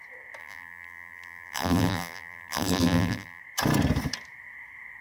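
Chainsaw on an Alaskan sawmill being pull-started: three short bursts about a second apart, each rising sharply and dying away after half a second, without the engine staying running. A faint steady high tone carries on underneath.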